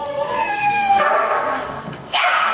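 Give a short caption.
Dogs barking and yipping with whining in between.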